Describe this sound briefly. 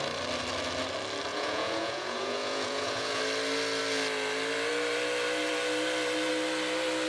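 A 4x4 pulling truck's engine at full load dragging the pulling sled.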